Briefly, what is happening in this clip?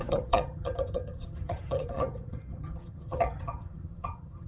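Pliers clicking and scraping on a bent steel cotter pin and the castle nut of a car's lower ball joint as the pin is worked loose: irregular small metal clicks and taps.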